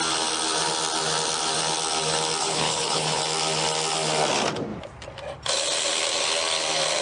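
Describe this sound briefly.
Cordless electric ratchet running to drive fasteners while the air box and intake tube are refitted.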